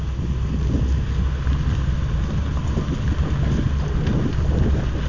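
Wind buffeting the microphone over a low vehicle rumble, growing steadily louder, then cutting off suddenly near the end.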